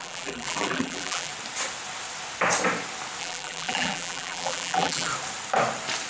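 Chopped red onion softening in olive oil in a non-stick frying pan with a quiet sizzle, while a wooden spatula stirs and scrapes it in several short strokes.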